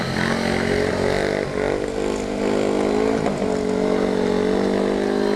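Speedway bike's single-cylinder methanol engine revving as the rider spins donuts on the shale, its pitch wavering up and down before holding fairly steady.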